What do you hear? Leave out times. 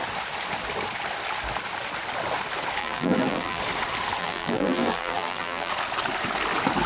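Water pouring in a steady rush into a large aluminium pot and splashing around potatoes and carrots being washed in it by hand.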